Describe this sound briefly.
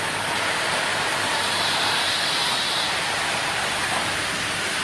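Factory-floor din from rows of automatic valve-body machining machines running together: a steady, even noise with a lot of hiss.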